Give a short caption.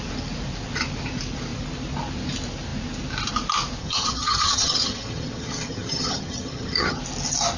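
Crunchy churro bitten and chewed close to a microphone.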